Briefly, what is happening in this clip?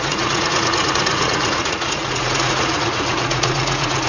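Electric domestic sewing machine stitching.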